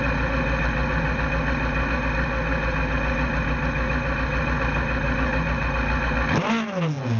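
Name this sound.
race car engine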